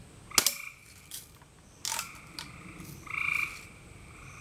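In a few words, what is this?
frog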